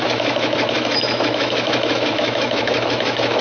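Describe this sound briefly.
A machine clattering in a fast, even rhythm, like a sewing machine or small press running continuously.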